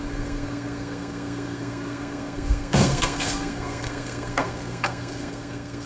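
Wooden door swinging shut with a loud bang about two and a half seconds in, followed by two sharp clicks, over a steady low room hum.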